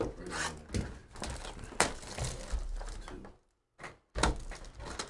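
Hands handling and opening a cardboard Bowman Chrome trading-card box, with crinkling, rustling and scattered light taps. The sound breaks off into a brief silence about two-thirds of the way through.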